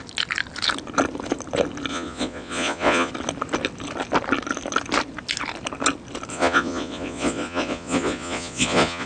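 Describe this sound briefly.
Close-miked chewing of sticky, chewy rice cakes (tteokbokki) in black bean sauce, heard as a dense, uneven run of small mouth clicks and bites.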